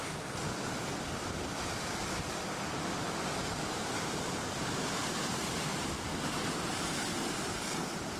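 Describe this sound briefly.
Rough ocean surf surging and breaking steadily against a basalt rock shelf in a narrow inlet, a continuous churning rush of water with no single big crash standing out. Wind rumbles on the microphone underneath.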